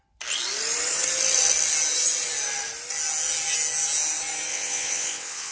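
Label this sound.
angle grinder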